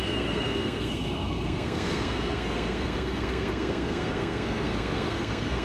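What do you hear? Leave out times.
New York City subway train noise.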